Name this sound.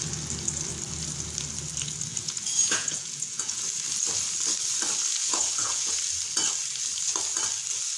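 frying onions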